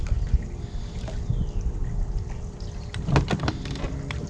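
Outdoor ambience on the water while fishing: a steady low rumble with a faint steady hum, and a short run of sharp clicks or knocks about three and a half seconds in.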